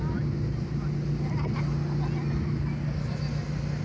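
A steady low motor hum, unchanging in pitch, with the chatter of people talking in the background.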